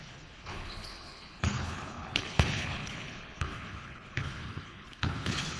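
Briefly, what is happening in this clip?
A basketball bouncing on a hardwood gym floor, about seven irregular bounces that echo in the hall.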